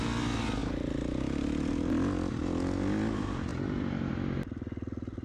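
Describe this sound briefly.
Motocross bike engine revving up and easing off again and again, its pitch rising and falling.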